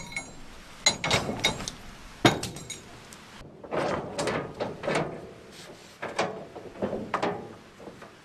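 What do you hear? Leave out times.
Steel rebar rods clanking and knocking against one another and the wooden trailer deck as they are pulled from the pile, in an irregular string of hits with a few short ringing metallic clinks. A ratchet strap is handled along the way.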